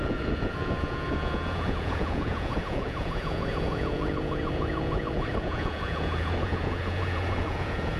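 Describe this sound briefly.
Police motorcycle in pursuit at speed: a loud wind-and-road rush.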